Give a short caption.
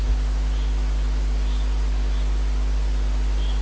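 Artis BT90 speaker's FM radio auto-scanning for stations.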